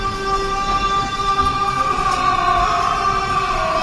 Istanbul, Eyüp - Eyüp Sultan Camii - Believers entering Eyüp Sultan Camii
Shoes in plactic bags are placed in shelves while rustling.
Istanbul/Istanbul Province, Turkey, 17 August 2009